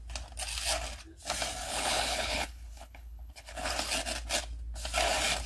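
Damned Designs Basilisk folding knife's 14C28N blade slicing through thin catalog paper in a series of long, hissing strokes with short pauses between cuts. The clean, easy cuts show a sharp out-of-the-box edge.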